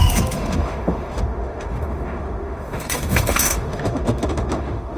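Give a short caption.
A bunch of keys jangling and clicking on the ring hanging from a van's ignition key as the key is handled in the ignition, in scattered bursts of rattling.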